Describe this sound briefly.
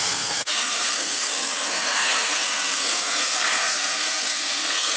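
Steady hiss of a pressurised water spray jet rinsing an air conditioner's coil fins, changing abruptly a few times.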